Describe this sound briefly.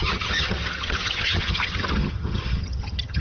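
Water splashing and sloshing in irregular bursts, mixed with short clicks and knocks.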